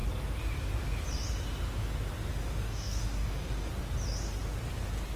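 Outdoor forest ambience: a steady low rumble under a soft noise haze, with a short high chirp repeating about every second and a half.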